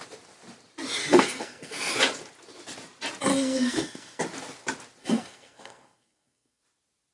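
Several people stifling laughter behind their hands: irregular snorts, wheezes and sharp breaths through the nose and mouth, with a few brief squeaky laughs. The sound cuts to dead silence about five and a half seconds in.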